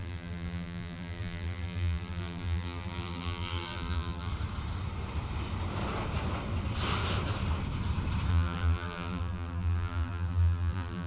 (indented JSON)
{
  "title": "cologne, south suedbrücke, trainan - cologne, sued, suedbrücke, zug fährt auf und hält an",
  "date": "2008-05-21 16:18:00",
  "description": "project: social ambiences/ listen to the people - in & outdoor nearfield recordings",
  "latitude": "50.92",
  "longitude": "6.97",
  "altitude": "43",
  "timezone": "Europe/Berlin"
}